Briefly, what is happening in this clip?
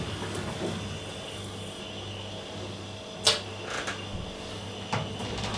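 A few sharp knocks and clicks.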